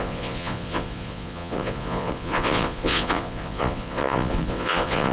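Power supply and its sleeved cables being handled and shifted inside a steel PC case: scattered clicks, taps and rustles, with the sharpest knock about four and a half seconds in.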